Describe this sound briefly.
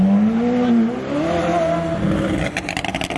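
McLaren supercar engine revving as it pulls away, its pitch rising and falling.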